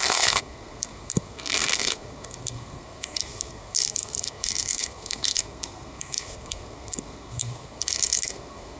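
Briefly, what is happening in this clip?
Close-miked handling of makeup products and tools.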